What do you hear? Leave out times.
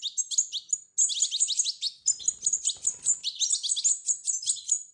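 Goldfinch fledglings giving rapid, nonstop high-pitched begging chirps while being hand-fed, broken by a few short pauses.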